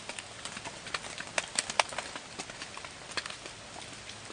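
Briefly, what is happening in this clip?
Steady light rain, with scattered drops ticking sharply.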